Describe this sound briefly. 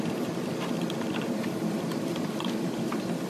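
Scattered small clicks and scrapes of a screwdriver and fingers prying and turning a fuel gauge loose from the top of a mower's fuel tank, over a steady low background hum.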